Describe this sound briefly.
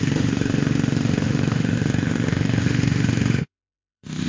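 Small rabeta motor, the long-tail engine of a wooden river canoe, running steadily under way.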